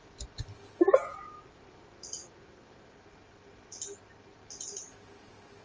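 Computer mouse clicks, about six short, sharp clicks spaced roughly a second apart, while closing a slideshow and stopping a screen recording. About a second in, a brief, louder pitched sound rises in pitch.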